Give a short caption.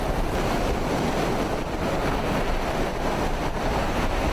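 Ocean surf breaking and washing over the shallows in a steady rush, with wind buffeting the microphone.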